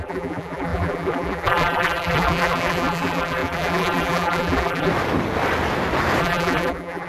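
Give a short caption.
Wind rushing over the microphone of a moving motorbike, with the bike's engine and road noise running low beneath.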